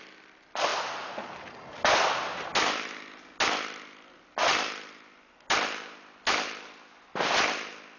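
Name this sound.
pistol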